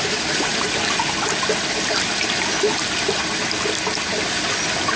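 Water trickling steadily in a koi pond, with many small splashes and ticks as koi crowd at the surface around a hand dipped in the water.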